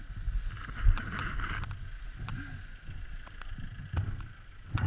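Rumbling wind on a head-worn action-camera microphone with irregular knocks and clicks of handling as a speed-flying wing and its risers are gathered up, while a car comes close alongside on the lane. The loudest knock comes about five seconds in.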